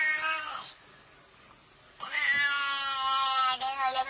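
A cat meowing twice: a short call, then after a pause of about a second a longer, drawn-out one.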